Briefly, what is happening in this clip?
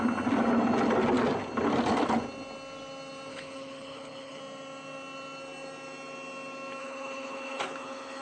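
Battery-electric rear-load rubbish truck (Manco ElectriCat 8.0) running its electric motor and hydraulics, a steady hum made of several fixed tones. Over it come three loud spells of rattling and clatter as recycling bins are tipped into the rear hopper.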